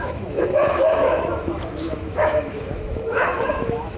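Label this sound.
dog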